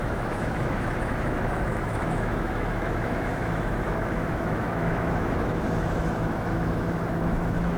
some busy ducks, cars crossing the bridge, a boat passing by on the oder river
the city, the country & me: january 3, 2014